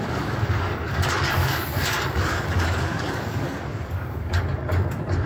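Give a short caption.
Train cars rolling directly over a microphone lying between the rails: a loud, continuous rumble and rattle, broken by repeated clacks and knocks as the wheels pass over the rail.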